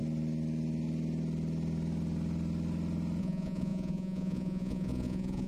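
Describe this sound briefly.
A fishing boat's engine running steadily at a constant speed, loud and even.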